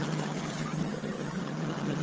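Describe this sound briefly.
A small boat's engine running steadily, with sea and wind noise on the microphone and a couple of brief splashes or knocks.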